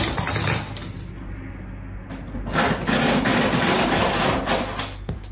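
Metal cutlery clinking and clattering as it is handled and put away: a short spell near the start, then a longer run of clinks for about two seconds from around the middle.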